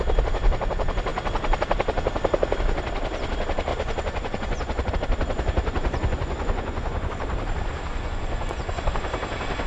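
CH-47D Chinook tandem-rotor helicopter flying past, its rotor blades beating in a rapid, even pulse.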